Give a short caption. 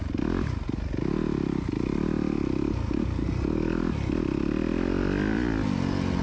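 Dirt bike engine running hard on a trail, its pitch rising and falling as the throttle opens and closes, with scattered knocks and clatter from the bike over rough ground.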